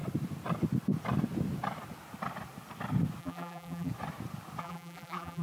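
Ridden horse's hooves cantering on a sand arena surface: a steady run of soft hoofbeats.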